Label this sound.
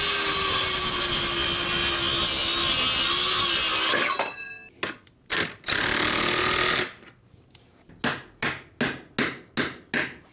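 power tools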